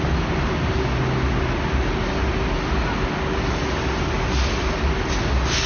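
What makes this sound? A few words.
traffic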